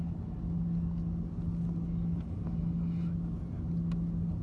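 Cabin noise of an Airbus A340-300 taxiing, heard from inside: a steady low hum from its four CFM56-5C4 engines at taxi power, with a rumble beneath.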